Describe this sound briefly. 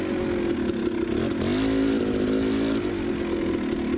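KTM 300 XC two-stroke single-cylinder dirt bike engine running under load, its pitch repeatedly climbing and dropping as the throttle is worked on and off.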